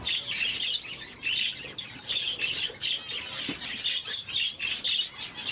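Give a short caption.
Parrot finches chirping busily: a continuous stream of short, high, thin calls, many overlapping without a pause.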